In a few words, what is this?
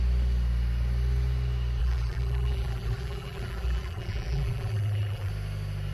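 jeep engine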